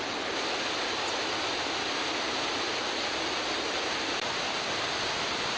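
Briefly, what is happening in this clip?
Waterfall rushing: a loud, steady hiss of falling water that does not change.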